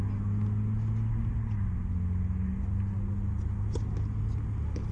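Steady low engine hum whose pitch drifts slightly, with two short sharp knocks near the end.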